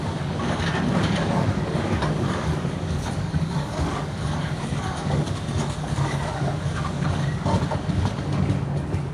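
A freight train of Castle Cement bulk cement tank wagons rolling past, wheels clicking and rattling over the track with a steady low rumble. It eases off slightly near the end as the last wagons go by.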